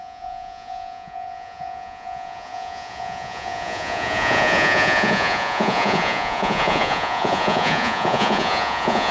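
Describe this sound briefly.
JR Freight EF210 electric locomotive and a long train of container wagons passing close at speed.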